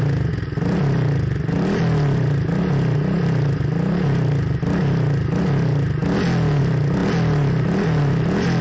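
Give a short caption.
Motorcycle engine through a slip-on muffler with a dB-killer baffle insert fitted to quieten it.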